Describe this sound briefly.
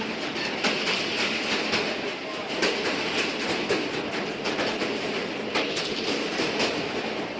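Train running, with a steady rumble and wheels clicking over rail joints, heard from inside a carriage.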